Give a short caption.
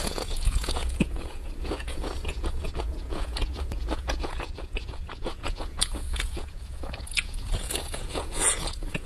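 Close-miked crunching and chewing of crispy battered fried food: many sharp crackling bites through the crunchy coating, with chewing in between.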